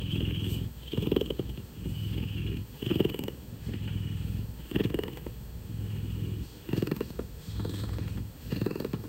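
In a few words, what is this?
cat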